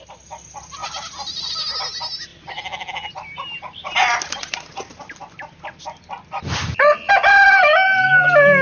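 Chickens clucking in quick short calls with small birds chirping high above, then a rooster crowing once, loud, over the last two seconds, its pitch stepping and dropping at the end.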